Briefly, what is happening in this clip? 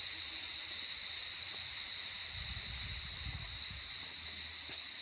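Steady high-pitched chorus of cicadas in the trees, one even unbroken drone.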